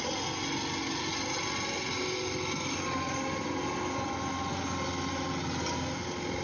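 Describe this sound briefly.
Kubota combine harvester's diesel engine running steadily under load, with a high mechanical whine over the drone, as the tracked machine crawls down into soft, boggy paddy mud.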